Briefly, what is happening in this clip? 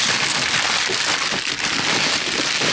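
Plastic bubble wrap crinkling and rustling as it is cut with scissors and pulled off a cardboard figurine box, with many small crackles and snaps.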